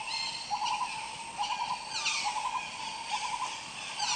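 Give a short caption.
Wild birds calling: many quick calls sweeping downward in pitch, repeated throughout.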